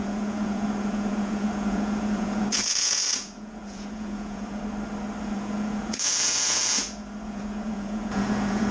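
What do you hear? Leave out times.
Arc welder laying a series of tack welds on the pie-cut sections of a steel 3-inch exhaust pipe.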